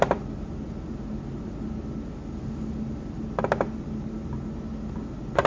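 Raw contents of computer RAM (/dev/mem) played back as audio with aplay: a faint steady low hum broken three times by a brief cluster of rapid clicks, near the start, just before three and a half seconds in and near the end.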